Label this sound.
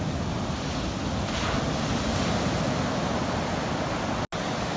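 ocean waves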